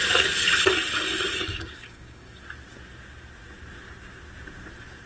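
Bathroom tap water running over a straight razor blade into the sink, shut off a little over one and a half seconds in.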